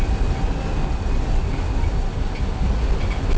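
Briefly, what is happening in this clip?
Ganz KCSV articulated tram running along the street, heard from inside the car: a steady low rumble with a faint whine above it and a few light clicks and rattles.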